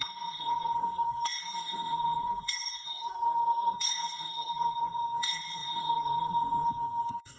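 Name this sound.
bell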